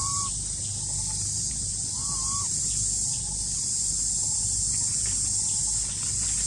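A steady, high-pitched drone of insects in the forest, with two short whistled calls about two seconds apart.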